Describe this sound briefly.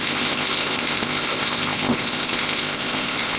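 Teletype Model 33 ASR printing: rapid mechanical clatter of characters being struck onto the paper over the running machine, with a few heavier knocks along the way.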